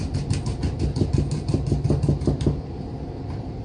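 Small hard clicks and rattles of a metal mounting bracket being handled and fitted against the chassis of a RetroSound Motor4 car radio, a quick irregular run that stops about two and a half seconds in.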